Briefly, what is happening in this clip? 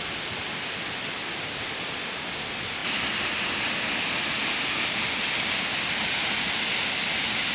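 Large waterfall crashing over rocks: a steady rush of falling water.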